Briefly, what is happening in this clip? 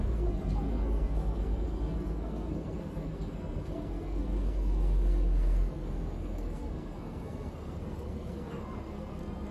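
Interior ride noise of a New Flyer D40LF diesel city bus.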